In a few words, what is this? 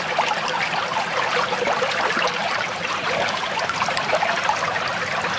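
stream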